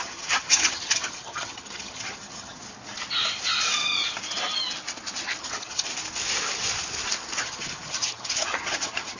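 Two Giant Schnauzers at play: many short scuffs and clicks of paws on concrete, and one brief high, wavering whine about three seconds in.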